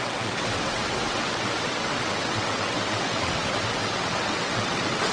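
Stream rushing over rocks in a gorge, a steady even rush of water.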